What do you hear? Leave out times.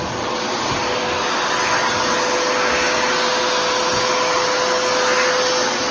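Vacuum cleaner running steadily, a dense rushing noise with a steady hum-like whine, vacuuming dry dirt out of a dusty shag carpet.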